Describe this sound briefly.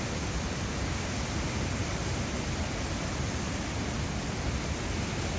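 Floodwater pouring from a dam spillway and churning downstream: a loud, steady, unbroken rush of water.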